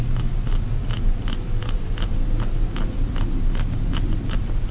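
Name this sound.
foot massage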